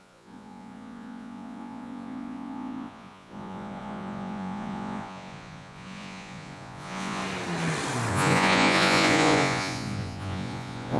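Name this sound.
rally car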